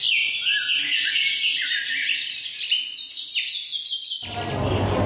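Birds chirping: many short, quick chirps. About four and a half seconds in they stop, and a steady background noise with a low hum begins.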